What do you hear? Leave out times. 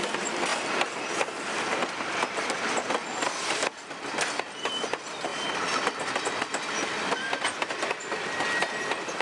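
Passenger train led by an EMD F7A diesel locomotive rolling past close by, its coach wheels clicking over the rail joints.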